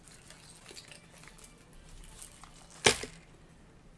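Small clicks and rustles of fishing tackle (hook, swivel, line) being handled while a rig is hooked onto a foam tube, with one sharp knock about three seconds in, the loudest sound.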